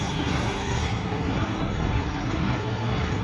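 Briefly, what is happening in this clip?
CSX autorack freight train rolling slowly past: a steady rumble of wheels on the rails.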